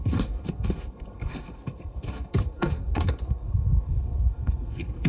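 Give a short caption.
Logs of dry deadwood knocking and thudding as they are handled and loaded onto an SUV.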